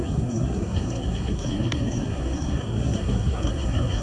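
Outdoor ambience: a steady low rumble with high, chirping calls repeating a few times a second, and a single sharp click about two seconds in.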